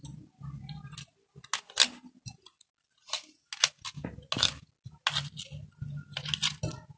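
A metal spoon scraping and clicking against a plastic container as chunks of watermelon are scooped out and dropped into a bowl of cream and condensed milk, in an irregular run of clicks and short scrapes.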